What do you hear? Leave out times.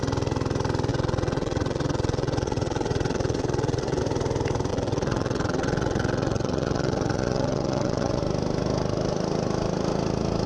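Monster Moto 105cc mini bike's small single-cylinder four-stroke engine running steadily.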